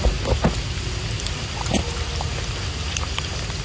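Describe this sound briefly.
Macaques feeding on mangoes.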